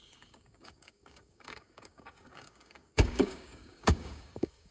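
Padded center console armrest lid of a 1984 Corvette being handled: faint rustling and clicks, then two loud thumps about a second apart past the middle, with a lighter knock just after, as the lid is let fall shut.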